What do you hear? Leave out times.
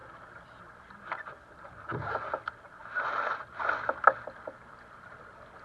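Water rushing and splashing along the hull of a small sailboat under way, with a few sharp clicks.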